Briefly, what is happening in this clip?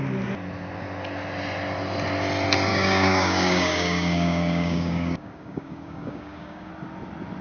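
Track-day cars passing on a race circuit, their engines loud and changing pitch as they go by.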